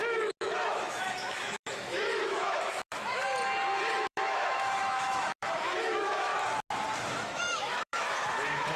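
Live basketball game sound: a ball dribbling on the hardwood court, with short squeaks and voices across the arena. The audio drops out briefly about every second and a quarter.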